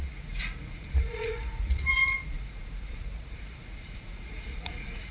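Muffled low thumps of footsteps and handling on a body-worn action camera, over a steady low rumble, with a short metallic clink a little after one and a half seconds in.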